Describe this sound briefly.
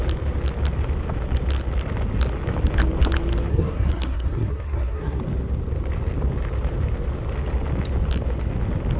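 Wind rumbling on the microphone over the noise of riding a battery-powered vehicle along a trail: a steady rush with scattered clicks and knocks.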